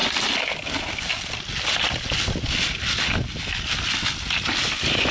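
Ice cubes pouring from a plastic bag into a plastic cooler of fish, a dense rattling clatter that starts suddenly just after the start and keeps on. Wind rumbles on the microphone underneath.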